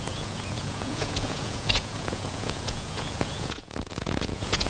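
Steady hiss with scattered, irregular clicks and crackles, the surface noise of an old film soundtrack; it drops out briefly near the end.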